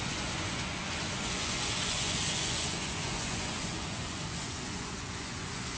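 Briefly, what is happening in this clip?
Steady hum and hiss of an automatic paint-spraying line running, its machinery and conveyor going without a break.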